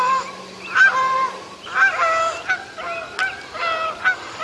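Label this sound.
goose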